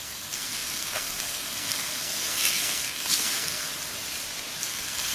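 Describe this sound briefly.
Chuck steak sizzling on a grill over mesquite lump charcoal.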